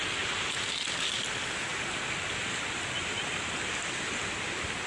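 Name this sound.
ambience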